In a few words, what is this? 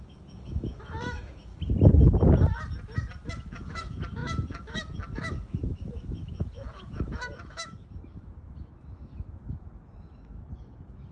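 goose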